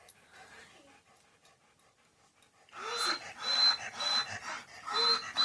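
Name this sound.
dog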